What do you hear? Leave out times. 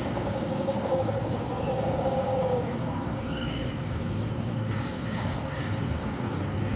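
A steady, high-pitched insect chorus.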